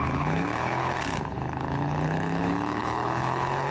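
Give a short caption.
2017 Dodge Charger R/T Daytona's 5.7-litre Hemi V8 through its active performance exhaust.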